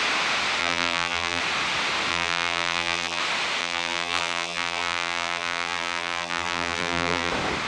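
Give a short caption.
Lingering wind of a passing tropical storm rushing steadily through the trees.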